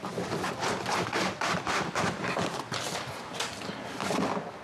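Cardboard box and packing paper rustling and scraping as a rolled bend of Hermann Oak bridle leather is slid out of it, with irregular handling knocks and a sharper knock about four seconds in.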